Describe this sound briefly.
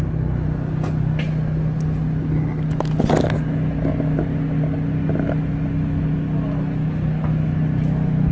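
A steady low mechanical hum, like a motor running.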